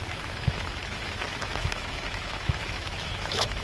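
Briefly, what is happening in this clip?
Rain falling on shallow floodwater, a steady even patter.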